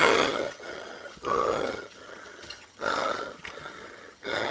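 A person breathing heavily and audibly, four breaths about a second and a half apart.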